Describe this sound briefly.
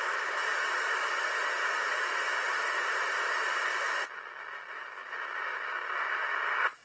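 Radio receiver hiss from a 2-metre amateur-band receiver with no station transmitting.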